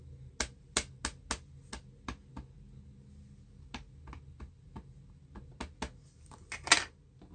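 StazOn ink pad being tapped repeatedly onto a rubber stamp on an acrylic stamping plate: about a dozen sharp, irregular taps, with a louder clatter about six and a half seconds in as the plate is handled.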